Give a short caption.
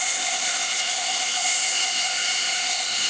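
Bandsaw cutting through a thick block of hardwood: a steady, loud whine of the blade and motor with a hiss of sawdust.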